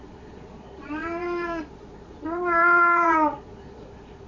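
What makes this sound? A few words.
cat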